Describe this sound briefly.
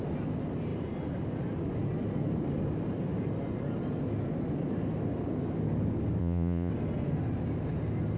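U.S. Coast Guard rescue helicopter hovering overhead: a loud, steady rotor and engine noise that barely changes.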